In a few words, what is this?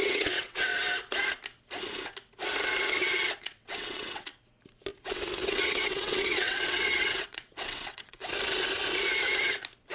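drill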